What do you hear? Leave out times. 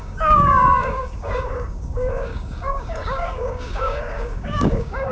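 A pack of hunting hounds baying on a rabbit's trail: many short, overlapping barks and yelps from several dogs.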